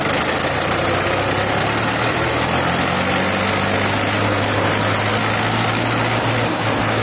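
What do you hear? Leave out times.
Mahindra tractor's diesel engine running hard at speed, heard from the driver's seat under a heavy rush of wind and rattle noise.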